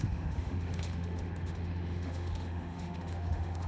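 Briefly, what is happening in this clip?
Small boat engine running with a steady low drone as a wooden outrigger boat moves across the water, with light splashing of water against the hull.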